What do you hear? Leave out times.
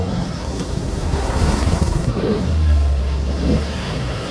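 A motorcycle engine revving as the bike approaches, its pitch rising and falling several times with the throttle.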